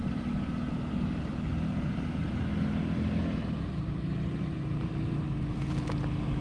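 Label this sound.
vehicle engine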